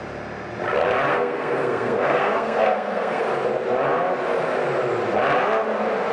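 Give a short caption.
BMW 335i's turbocharged straight-six through a modified exhaust (3-inch VRSF downpipes, resonators, PE muffler mod) idling.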